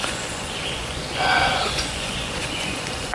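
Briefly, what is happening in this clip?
Scattered clicks and knocks of a screwdriver and hands working on a string trimmer's plastic shroud and fuel tank.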